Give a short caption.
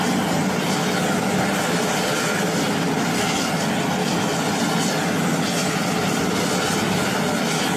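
MV-22B Osprey tiltrotor hovering overhead, its proprotors and engines making a loud, steady deep rotor noise.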